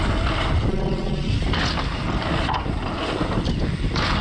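Wind buffeting the microphone and the rattle of a mountain bike descending a rough trail, with sharp knocks as it goes over bumps and a brief buzz about a second in.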